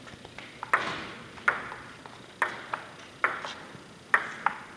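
Table tennis rally: the celluloid ball clicks sharply off the paddles and bounces on the table, about ten hits in a back-and-forth rhythm starting about a second in. Each click rings briefly in the echoing gymnasium.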